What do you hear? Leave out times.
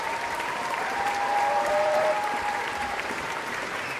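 Theatre audience applause.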